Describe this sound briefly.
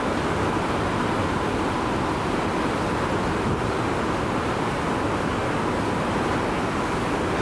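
Steady rushing noise aboard a moving ferry: wind on the microphone and water rushing past the hull, unbroken throughout, with a faint steady hum underneath.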